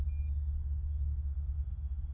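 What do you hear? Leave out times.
A drone remote controller's low-battery warning: short high beeps in threes.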